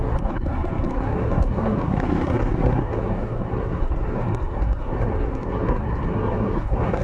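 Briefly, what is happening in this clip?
A 2000 Harley-Davidson Sportster 883's air-cooled Evolution V-twin running under way through tapered mufflers with the baffles fitted, heard close to the engine.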